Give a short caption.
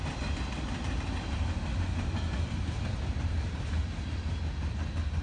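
Freight train cars rolling past close by: a steady, loud rumble of steel wheels on the rails.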